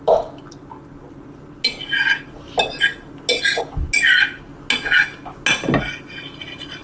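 Metal fork scraping and clinking on a dinner plate: a dozen or so short scrapes and taps as the last of the pasta and sauce is gathered up.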